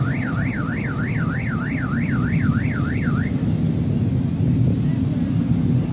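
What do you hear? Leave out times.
Car alarm sounding.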